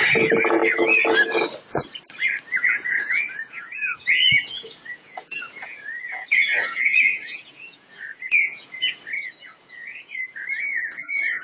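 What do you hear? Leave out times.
Birds chirping and warbling in quick, varied phrases from the bush.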